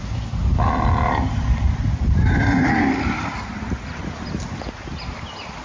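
Young Brahman-cross calf bawling twice, two short calls a little over a second apart.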